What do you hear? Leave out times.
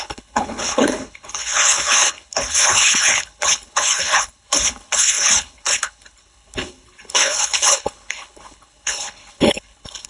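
A utensil stirring spaghetti and raw egg in a nonstick frying pan. First come scattered clicks and knocks against the pan.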